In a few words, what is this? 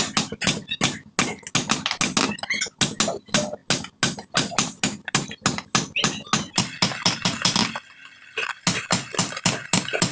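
hammer on anvil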